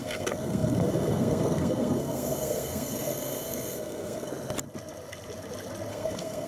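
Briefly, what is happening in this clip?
A scuba diver's breathing heard underwater through a camera housing.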